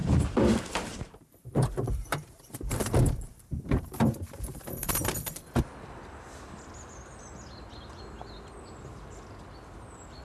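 Handling noise of a backpack being shoved onto a car's back seat: rustling and several loud knocks and clatters, ending about five and a half seconds in with the sharp click of a car door shutting. After that there is quiet outdoor background with a few faint, short bird chirps.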